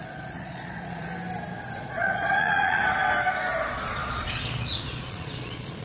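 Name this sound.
rooster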